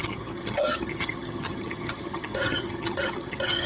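Eating pasta with a metal fork from a wooden plate: the fork ticks and clicks against the plate, one sharp click a little under a second in, with a few short, soft eating noises later on.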